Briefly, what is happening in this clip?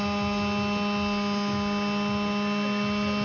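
Corded DeWalt quarter-sheet palm sander running at a steady speed, a constant buzzing hum, with its vibrating pad pressed against a man's chin and face.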